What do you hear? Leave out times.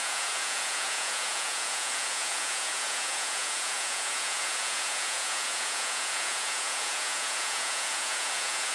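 WR27-1 small gas turbine APU engine running steadily at full speed on a test stand: a loud, even, high-pitched rushing hiss that holds without change.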